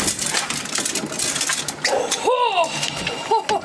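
Water splashing and a flurry of irregular knocks as a freshly hooked chinook salmon is netted and lifted aboard onto the boat's deck, followed by a whoop about halfway through.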